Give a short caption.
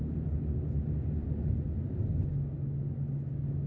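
Van driving at highway speed, heard from inside the cabin: steady engine and road noise.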